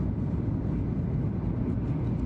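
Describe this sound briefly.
Steady low rumble of an N700 series 8000 Shinkansen running through at high speed, heard inside the passenger cabin beside the window: wheel, track and air noise, with a faint steady whine above it.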